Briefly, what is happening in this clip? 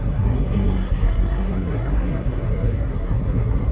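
Busy road traffic at close range: motorcycles, minibus taxis and a heavy truck passing, their engines making a steady, dense rumble.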